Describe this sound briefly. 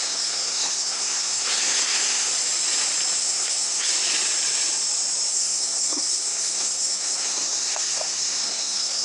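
A steady, high-pitched drone of insects in the forest canopy, swelling and easing in strength.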